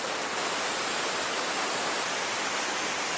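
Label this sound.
creek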